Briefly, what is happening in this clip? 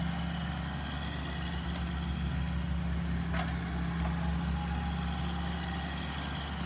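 Bobcat X331 mini excavator's diesel engine running steadily while the boom, bucket and swing are worked.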